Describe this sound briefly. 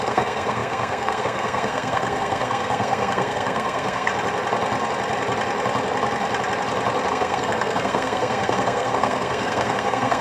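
Homemade back-EMF pulse motor-generator running.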